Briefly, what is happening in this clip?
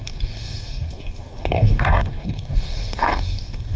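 Muffled underwater sound picked up by a diver's camera: water swirling and gurgling in low surges, with several sharp clicks and knocks.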